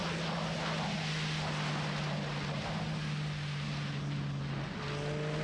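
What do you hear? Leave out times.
Yamaha MT-09 motorcycle's three-cylinder engine through an aftermarket M4 exhaust, under way at a mostly steady pitch with two long rises in pitch under throttle, each ending in a quick drop at a gear change, over a steady rush of wind noise.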